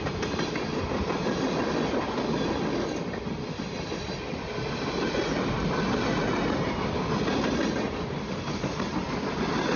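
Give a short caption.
A mixed freight train's cars rolling past at close range: a steady rumble of steel wheels on rail, with a repeated clickety-clack as the wheels cross rail joints.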